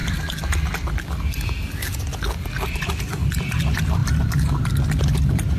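Golden snub-nosed monkey chewing and smacking on fruit close to the microphone: a rapid, irregular run of wet clicks over a low steady rumble.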